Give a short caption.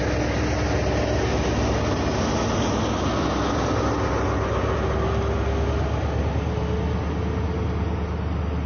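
GWR High Speed Train with a Class 43 diesel power car running at the platform: steady diesel engine note over rumble of wheels on rail.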